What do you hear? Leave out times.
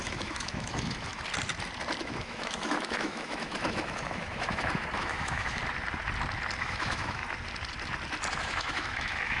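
Bicycle rolling fast downhill on a dirt and gravel track: wind buffeting the microphone over a low tyre rumble, with many small clicks and rattles from the bike and stones.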